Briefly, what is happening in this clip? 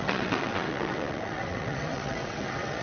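The Prince Consort Victorian steam beam engine running under steam: a steady mechanical churning and hiss with a few sharp metallic clanks.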